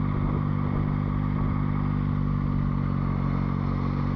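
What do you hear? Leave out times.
Motorcycle engine running steadily under way.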